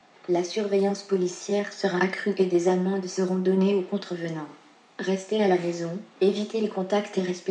Recording of the Québec Alert Ready – Emergency Alert for the January 9th, 2021, home curfew. Both English and French versions are recorded.
Québec, Canada, 9 January 2021